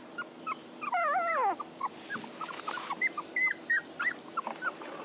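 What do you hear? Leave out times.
A litter of young puppies whimpering and crying: many short, high-pitched squeals, singly and in quick runs.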